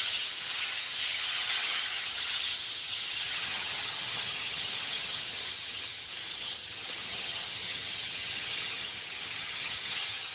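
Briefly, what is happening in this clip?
Steam-cleaner wand jetting pressurised steam onto a car, a steady loud hiss.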